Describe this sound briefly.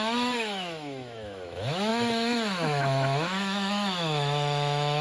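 Ported two-stroke chainsaw (a 4910) run hard while bucking logs. The engine revs up high over and over and drops back between cuts, as the chain cuts into the wood.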